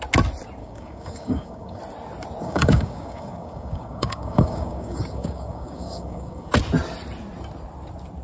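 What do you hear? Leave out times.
Axe splitting fresh American persimmon rounds on a chopping block.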